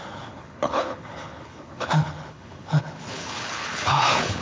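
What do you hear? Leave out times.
A young man gasping and moaning in pleasure: sharp breaths in quick succession, some with a short low moan.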